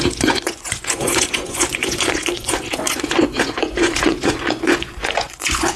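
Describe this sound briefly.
Close-miked chewing of grilled sea bream, a dense run of wet mouth clicks and smacks.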